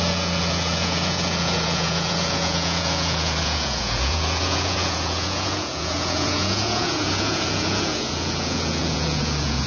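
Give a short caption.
Truck engine working hard as it drives through deep mud, its pitch rising and falling a little as it labours. It grows steadily louder as the truck comes close and passes.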